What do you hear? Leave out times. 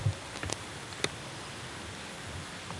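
Handling noise on a camcorder's built-in microphone as the camera is carried and panned.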